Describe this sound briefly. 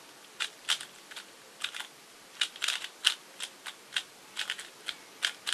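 A QiYi Valk 3 3x3 speedcube being turned fast during a timed solve: a rapid, irregular run of sharp plastic clicks and clacks as the layers snap round.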